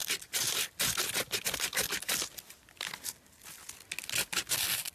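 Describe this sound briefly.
Knife scraping along a ferro rod in quick, irregular runs of short, sharp, scratchy strokes, with brief pauses between runs.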